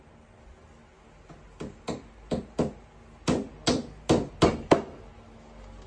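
A hammer striking a particleboard shelf panel during flat-pack assembly: nine sharp blows in quick succession starting about one and a half seconds in, followed by two faint taps near the end.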